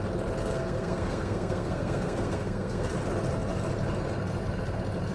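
Bench drill press running steadily, its bit drilling a pilot hole into a plastic project enclosure.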